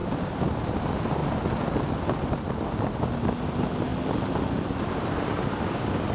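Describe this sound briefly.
Wind rushing over the microphone on a moving motorcycle, with the BMW R 1200 GS Adventure's boxer-twin engine running underneath. The engine note rises and falls as the bike speeds up and slows between curves.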